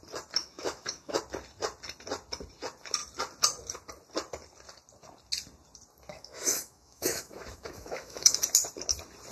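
Close-miked chewing and mouth sounds of a person eating braised kimchi and rice, a steady run of quick, irregular smacks and clicks.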